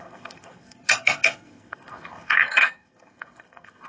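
Spoon clinking against the side of a bowl while stirring a thick batter: three quick sharp clinks about a second in, a louder cluster of knocks a little later, and one more clink near the end.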